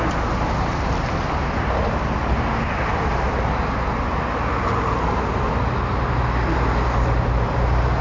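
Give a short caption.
Steady traffic noise from cars passing on a busy highway.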